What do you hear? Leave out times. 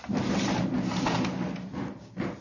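Handling noises of a printer being worked on.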